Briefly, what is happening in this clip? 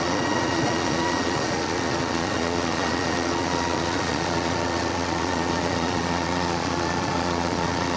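Cessna 180 floatplane's six-cylinder piston engine and propeller running steadily, heard from inside the cabin as a constant drone with steady tones over rushing noise.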